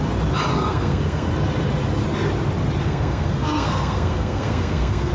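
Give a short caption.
A woman breathing hard through her mouth, catching her breath after exertion.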